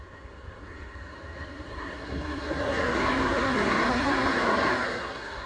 Soundscapes > Urban
The sound of a passing tram recorded on a phone in Tampere.
Field-recording, Tram, Railway